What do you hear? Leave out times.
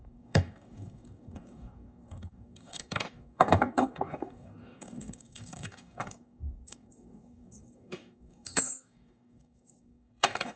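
Small steel parts of a Shimano 600 rear derailleur clicking and clinking as it is taken apart by hand: a removed pin and screw tapped and set down on a wooden bench.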